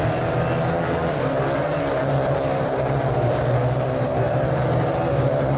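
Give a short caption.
Renault Clio rallycross cars racing on track, their engines revving, the pitch stepping up and down through gear changes as the cars go through the corners.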